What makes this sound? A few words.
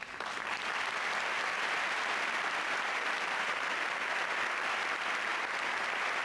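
audience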